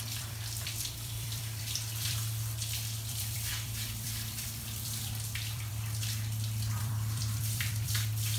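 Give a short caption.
Water from a garden hose spraying and splashing on a wet dog's coat and the patio pavers, over a steady low hum.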